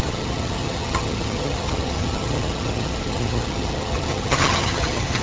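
Steady low rumble with a constant hum, heard from inside a parked car's cabin. A short hiss comes about four and a half seconds in.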